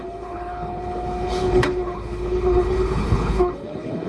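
Hydraulic liftgate of an enclosed car-hauler trailer running as the deck lowers a car: a steady two-note whine over a low hum, slowly growing louder, with a sharp click just under two seconds in. The whine stops briefly near the end.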